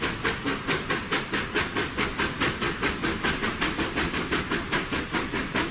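Steam locomotive (Georgetown Loop Railroad No. 40) chuffing steadily as it runs, its exhaust beats coming evenly at about five a second with a hiss of steam.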